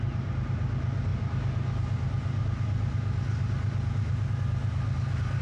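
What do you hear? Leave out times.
Two CSX GE Evolution-series diesel locomotives approaching and passing at the head of a freight train of hoppers and tank cars.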